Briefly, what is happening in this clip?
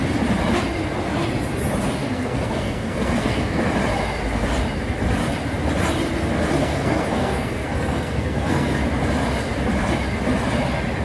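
Intermodal container freight train passing at speed: a steady loud rumble of wagons with wheels clicking over the rail joints.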